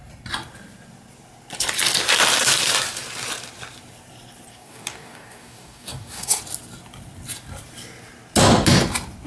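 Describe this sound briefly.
Small tack hammer tapping brass eyelets into a wooden beehive frame end bar.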